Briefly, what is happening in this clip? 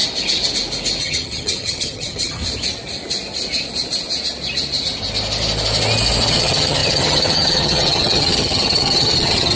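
Live-steam garden-railway locomotives running with their trains, giving a steady steam hiss over the rumble and rattle of wheels on the track.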